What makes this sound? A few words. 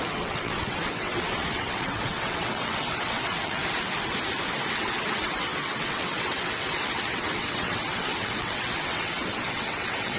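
hailstorm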